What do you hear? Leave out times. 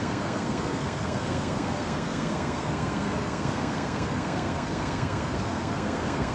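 Steady rush of a big, fast-flowing river, with a few brief clicks.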